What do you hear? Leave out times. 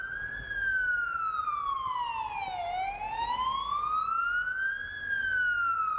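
Scania GCBA 5/32 fire engine's siren wailing.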